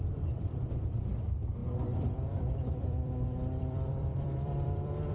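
Peugeot 106 Rallye rally car's four-cylinder engine running hard, heard from inside the cabin. It dips briefly about one and a half seconds in, then climbs steadily in pitch as the car accelerates.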